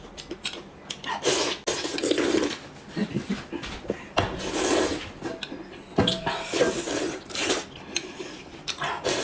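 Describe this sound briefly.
Close-miked eating sounds in irregular bursts: noodles being slurped, chewing, and broth sipped from a bowl.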